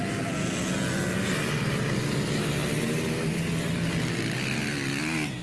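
Small pit bike engines racing, running hard at high revs, their pitch rising and falling as the riders throttle on and off through the course.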